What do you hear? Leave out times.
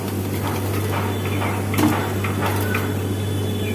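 Fried fish-roe fritters dropped one at a time into a steel kadai of simmering tamarind gravy: a few faint soft plops and knocks.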